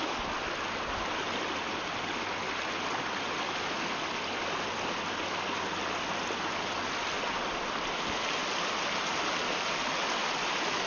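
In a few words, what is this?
stream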